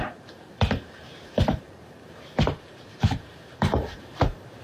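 Slow footsteps of hard-soled shoes on a hard floor. There are about seven sharp, evenly spaced steps, some with a doubled click.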